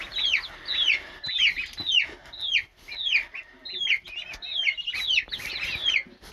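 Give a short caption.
Baby chicks peeping.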